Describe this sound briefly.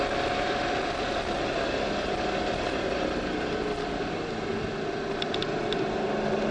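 C5 Corvette Z06's LS6 V8, heard from inside the cabin at speed on a race track.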